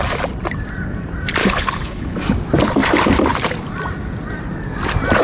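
A hooked fish splashing and thrashing at the surface beside a kayak in four short bursts, the loudest about two and a half seconds in.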